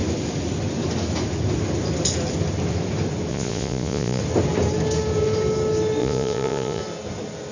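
AKSM 321 trolleybus in motion, heard from inside the saloon: a steady low rumble with scattered rattles, and a steady electric whine from the drive for a couple of seconds past the middle. Near the end a sudden hiss starts.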